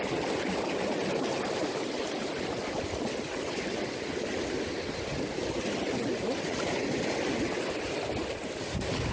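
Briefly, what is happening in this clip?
Turbulent water rushing and churning in a strong current, a steady rush.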